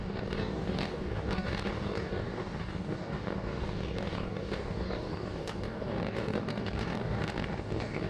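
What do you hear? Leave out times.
Starship SN10's three Raptor rocket engines burning during ascent: a steady, loud rocket rumble with a dense crackle running through it.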